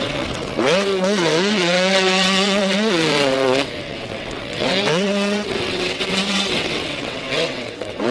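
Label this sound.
motorcycle engine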